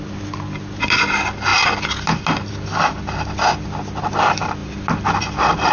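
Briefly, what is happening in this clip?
Paracord being knotted by hand on a wooden plaque: rustling and rubbing of the cord, with scattered sharp clicks and knocks from the plaque and tools on the cutting mat.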